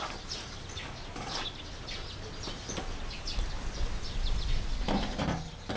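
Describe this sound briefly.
Irregular clinks and knocks of cooking utensils and cookware being handled, with birds, including chickens, calling in the background.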